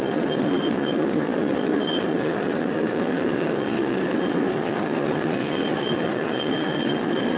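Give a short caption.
Ridable miniature diesel-outline locomotive running along its track: a steady rumble of wheels on rail, with many brief high squeaks from the wheels and a low hum that comes and goes.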